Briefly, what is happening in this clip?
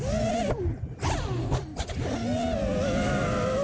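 An FPV racing quadcopter's brushless motors running hard, their whine constantly rising and falling in pitch as the throttle is worked through the turns.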